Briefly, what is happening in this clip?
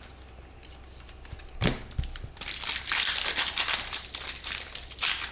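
Foil wrappers of 2016 Contenders football card packs crinkling and tearing open in several bursts of crackle.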